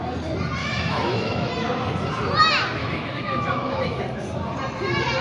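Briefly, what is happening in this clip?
Background hubbub of many children shouting and playing in a large indoor hall.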